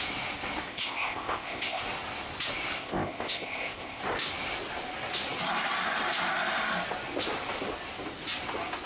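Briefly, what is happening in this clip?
GWR 4200 Class 2-8-0T steam tank engine running slowly.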